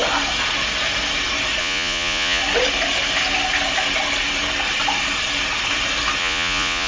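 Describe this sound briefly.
Kitchen tap running steadily into a sink.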